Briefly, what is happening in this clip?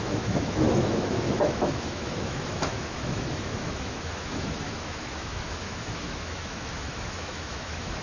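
Steady rain throughout.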